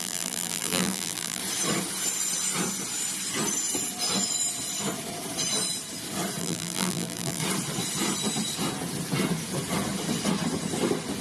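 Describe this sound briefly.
LMS Jubilee class steam locomotive 'Bahamas' pulling out with its train.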